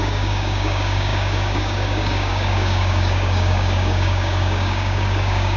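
Diesel engines of a Farmtrac tractor and a Caterpillar excavator running together as a steady low hum, the tractor idling while the excavator works its boom and bucket.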